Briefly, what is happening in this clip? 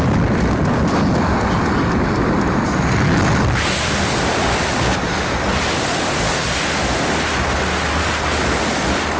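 Wind rushing past the open door of a skydiving plane in flight, blowing across the microphone, over the low steady drone of the aircraft's engine.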